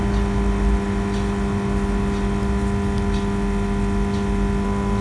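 Steady electrical hum with a few faint light ticks, about one a second. It cuts off suddenly near the end.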